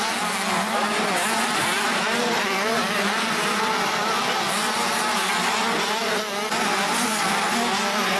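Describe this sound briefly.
Several motocross dirt bikes racing at once, their engines revving up and down over one another in a continuous din.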